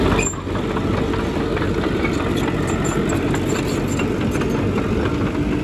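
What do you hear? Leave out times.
Diesel earthmoving machinery working.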